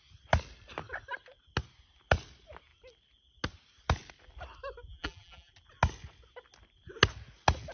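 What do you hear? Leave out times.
Hand-held 'cospe-fogo' (fire-spitting) firecracker, a Roman-candle type, shooting off shots.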